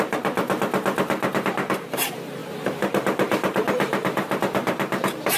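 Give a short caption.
Chef's knife chopping onions fast on a cutting board: a rapid, even run of blade strikes on the board.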